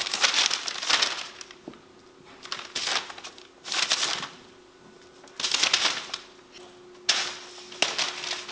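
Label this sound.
paper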